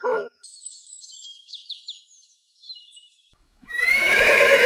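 A horse neighing loudly, beginning a little under four seconds in and still going at the end. Before it come a few faint, high chirps.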